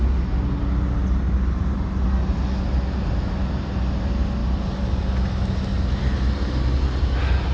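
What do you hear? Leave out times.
Steady low rumble of open-air background noise, with a faint steady hum underneath and no distinct event.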